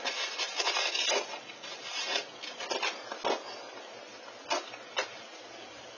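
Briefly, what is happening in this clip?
A parcel being opened by hand.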